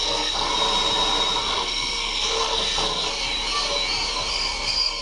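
Horizontal hydraulic-pneumatic rock drilling machine running as it drills into quarry rock: a loud, steady hiss with a high whine whose pitch creeps up near the end.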